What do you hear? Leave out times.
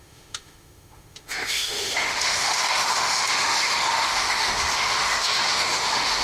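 Water rushing through a hose fitting into a steel buffer tank as it is rinsed out.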